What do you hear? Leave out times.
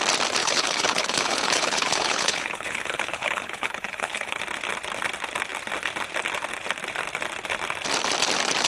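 Many paintball markers firing rapidly at once, a dense, continuous rattle of shots, with the level dropping and rising abruptly several times.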